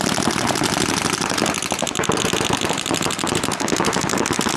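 Paintball markers firing in rapid, overlapping strings of sharp pops, many shots a second without a break, from several players at once during a speedball game.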